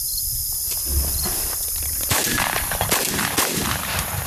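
Shotgun fired three times in quick succession a little over two seconds in, the last two shots closer together than the first two.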